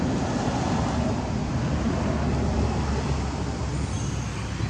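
Steady low rumble with an even hiss over it: continuous outdoor background noise, with no distinct events.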